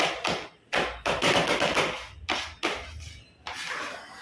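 Eating by hand off a ceramic plate: a quick, irregular run of sharp taps and clicks, easing after about three seconds into a softer rustle near the end.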